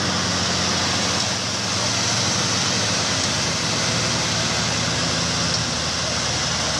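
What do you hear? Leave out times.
Tractor diesel engines running hard under heavy load while chained together to tow a Massey Ferguson 8450 bogged down in deep mud.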